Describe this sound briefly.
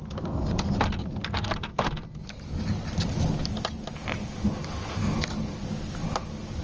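Thunder rumbling low and continuously in a thunderstorm.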